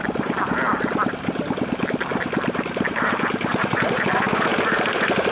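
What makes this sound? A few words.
duck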